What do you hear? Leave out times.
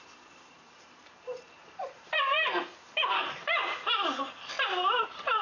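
Puppy whining.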